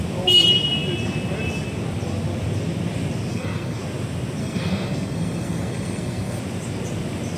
Cl., Bogotá, Colombia - ParkWay Bogotá
Una tarde de Sábado en Semana santa del 2022 en el ParkWay Bogotá - Registrado con Zoom H3-VR / Binaural